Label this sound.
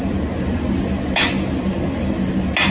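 clicks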